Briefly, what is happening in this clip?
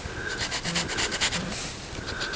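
Pencil scratching on lined notebook paper in quick, repeated sketching strokes.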